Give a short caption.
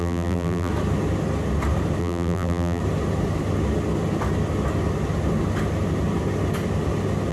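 Indesit IDC8T3 condenser tumble dryer running: a steady low rumble of the turning drum and fan with a constant hum. Scattered light clicks come through it.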